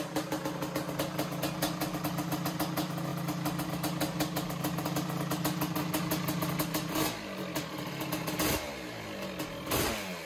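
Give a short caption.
Suzuki LT500R Quadzilla's 500 cc two-stroke single running through a Dr. Q exhaust on the freshly built engine's first start-up, a fast, even beat of firing pulses at steady revs.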